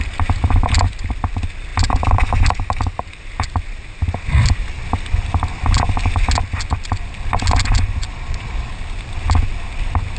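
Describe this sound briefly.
Mountain bike riding fast down a rough, rocky dirt trail: the bike rattles and knocks irregularly over the bumps, over a steady low rumble of wind on the microphone.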